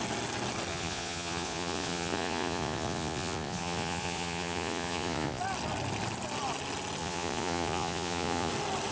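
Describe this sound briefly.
Demolition derby cars' engines revving and running together, their pitch swinging up and down as they ram each other.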